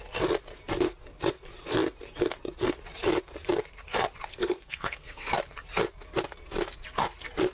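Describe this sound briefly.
Ice being bitten and chewed close to a clip-on microphone.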